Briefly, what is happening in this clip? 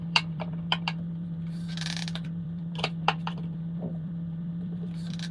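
Rocks and soil being placed by hand in a glass tank on a foam-board frame: scattered light clicks and knocks of stone, short scrapes, and several brief hissy rushes of sprinkled soil, over a steady low hum.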